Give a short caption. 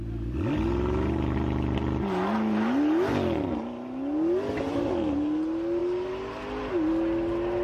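Sports car engine accelerating hard again and again: the pitch climbs and drops sharply many times, as with quick gear changes or repeated revving.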